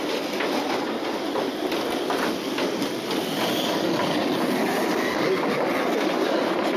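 Kyosho dNaNo micro RC race cars running round the track, their small electric motors and gears whirring, with a faint high whine that swells about three and a half to four and a half seconds in as the cars come through the bend, among scattered light clicks.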